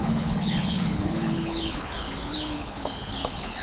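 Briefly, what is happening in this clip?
Male greater prairie-chickens displaying.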